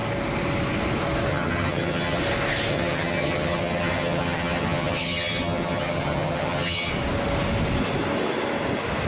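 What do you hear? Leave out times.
Cars of a manifest freight train rolling past.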